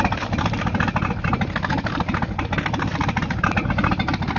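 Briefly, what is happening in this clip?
Cobalt 190's 5.0 MPI V8 marine engine running at low speed on open, unmuffled exhaust.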